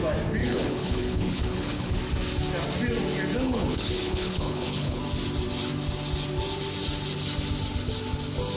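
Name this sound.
hand sanding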